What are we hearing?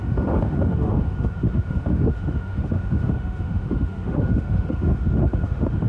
Sound effects > Vehicles
Chappy Ferry Ride
The Chappy Ferry taking passengers and vehicles across the bay from Edgartown on Martha's Vineyard over to Chappaquidick island. The same (or similar) ferry that is seen in the classic 1975 film "Jaws".
island, motor